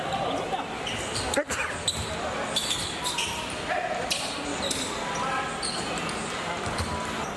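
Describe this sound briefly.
A basketball game in a large indoor hall: the ball bouncing on the court in repeated knocks, over players' indistinct shouts and chatter echoing around the hall.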